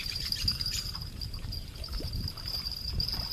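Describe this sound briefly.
A steady high-pitched insect buzz over low, gusting wind rumble on the microphone.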